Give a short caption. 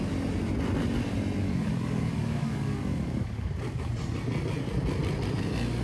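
Suzuki sport quad's engine running under throttle as the rider holds it up in a wheelie, the revs wavering slightly with small throttle changes.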